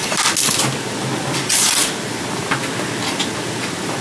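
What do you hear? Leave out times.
Small hard objects left in a desk drawer clicking and knocking against the drawer as a cat bats them around.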